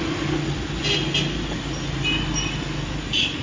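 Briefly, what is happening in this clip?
Busy roadside street noise.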